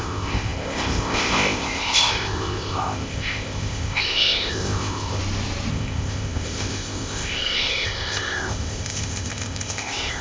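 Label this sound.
cat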